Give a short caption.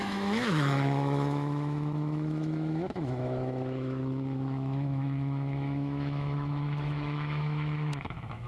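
Rally cars at full throttle on a gravel stage. A Subaru Impreza WRX STI's turbocharged flat-four revs hard past close by and changes gear again and again as it pulls away.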